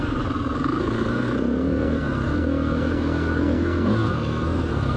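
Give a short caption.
KTM 500 EXC's single-cylinder four-stroke engine running under way, its note rising and falling again and again with the throttle.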